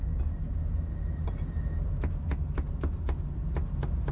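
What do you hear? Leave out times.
Cleaver chopping on a round wooden chopping block.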